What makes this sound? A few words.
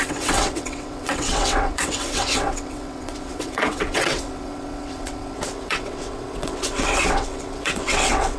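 thickness planer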